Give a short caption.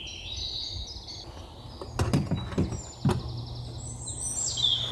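Songbirds singing in repeated high warbling phrases.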